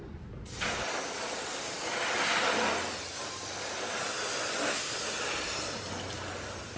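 Garden hose spray nozzle hissing steadily as it sprays water over a car's paintwork. It starts about half a second in and is loudest a couple of seconds later.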